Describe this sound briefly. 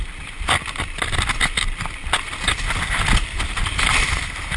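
Mountain bike descending a dirt singletrack at speed, recorded from a camera on the rider.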